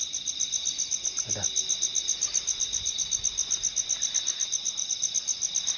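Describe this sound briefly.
Night insects, crickets or katydids, calling in a chorus.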